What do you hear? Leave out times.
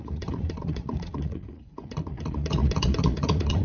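Hands handling wires and plastic connectors under a dishwasher: a dense run of small clicks and rattles in two stretches.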